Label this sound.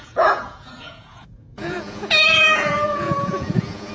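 meow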